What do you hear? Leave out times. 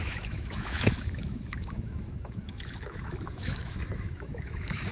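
Wind on the microphone over choppy river water.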